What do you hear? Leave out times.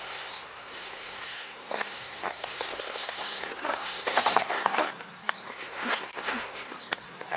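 Crunching and scraping in snow: a long-handled snow shovel pushing snow along a path, with footsteps in the snow, in irregular strokes.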